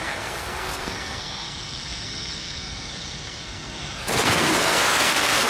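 Steady outdoor rushing noise at a water-ramp aerials jump as the skier slides down the wet inrun. About four seconds in, a much louder rush of water starts abruptly and holds, beginning to fade near the end.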